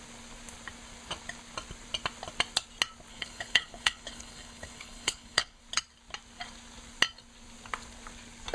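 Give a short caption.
Mutton frying down in oil in a pot.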